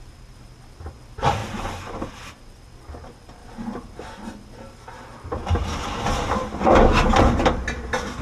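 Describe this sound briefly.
Irregular clattering, knocks and rustling of hands and tools working inside an opened dryer's sheet-metal cabinet.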